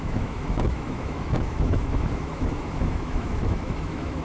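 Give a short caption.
Passenger train running along the track, heard from inside the carriage at an open window: a steady low rumble with irregular knocks from the wheels and running gear, and wind buffeting.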